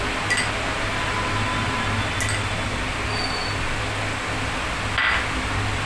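Steel spoon clinking lightly against dishes a few times, with one louder clink against a small ceramic bowl about five seconds in, over a low steady hum.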